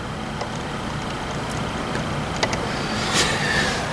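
Steady hiss of rain falling outside the window, swelling slightly toward the end, with a couple of faint clicks.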